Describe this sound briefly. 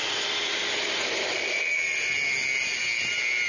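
Angle grinder running under load as its disc cuts into the finned metal casing of an electric motor.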